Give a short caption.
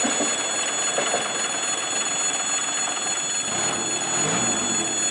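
Railway level-crossing warning bell ringing steadily and loudly.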